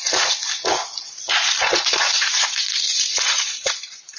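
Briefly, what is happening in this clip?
Wrapping of a small parcel being torn and crinkled open by hand: irregular faint rustling and crackling.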